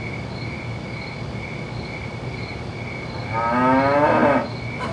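A cat gives one long, low meow about three and a half seconds in, over a steady hiss.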